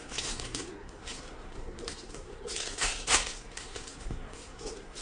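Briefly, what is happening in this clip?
Panini Hoops basketball cards and their pack wrappers being handled, rustling and crinkling.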